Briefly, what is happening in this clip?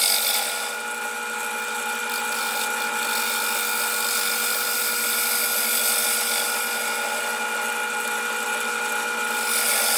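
Wood lathe motor running with a steady whine while a hand-held turning tool cuts into a spinning aromatic cedar bowl, a scraping hiss that swells and fades with each pass.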